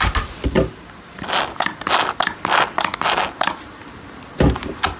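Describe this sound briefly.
Slime kneaded and stretched by hand, with irregular sharp pops and crackles as it pulls apart.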